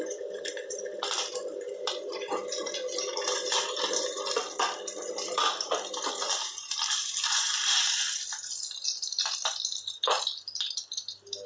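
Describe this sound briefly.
Kitchen utensils clinking and scraping against a frying pan and plate as pan-fried salmon fillets are lifted out, over a faint sizzle of hot oil.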